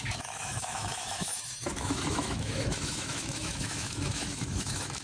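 Plastic wrapping and bubble wrap crinkling and rustling as they are handled and pulled out of a cardboard box, a steady run of close, crackly rustles.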